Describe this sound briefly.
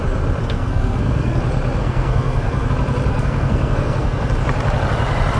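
Kawasaki Versys 650's parallel-twin engine running steadily at low speed, its pitch shifting slightly now and then, with the noise of surrounding road traffic.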